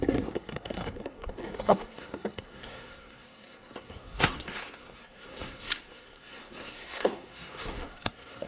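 Footsteps crunching through snow, then separate crunches and cracks about once a second as the steps go over debris and rubble.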